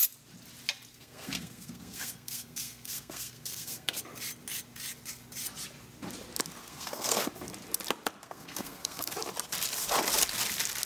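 Brush scrubbing the rusty face of a car's front wheel hub in repeated short strokes, loosening rust and brake debris. Near the end, plastic wrapping on a new brake rotor crinkles.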